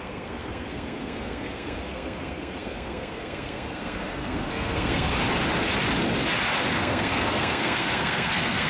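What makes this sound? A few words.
airplane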